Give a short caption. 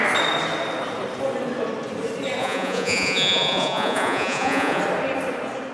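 Table tennis balls striking bats and tables in several games at once in a large hall: a steady, irregular stream of short, high pings.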